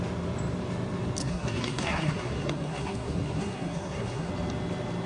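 Thick blended piña colada pouring from a blender jar into a glass mug: a soft, fairly quiet pour with a few small clicks, over a faint steady hum.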